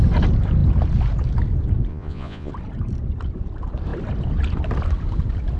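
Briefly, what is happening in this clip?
Wind buffeting the microphone: a low, blustery rumble with scattered light clicks and knocks.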